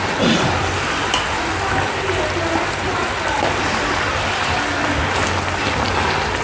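Thin masala curry gravy bubbling steadily in a frying pan, with a sharp click just after the start and another about three and a half seconds in.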